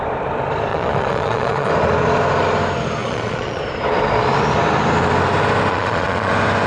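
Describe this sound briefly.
Cummins N14 six-cylinder diesel engine of a semi truck running, its sound stepping up louder and falling back again several times.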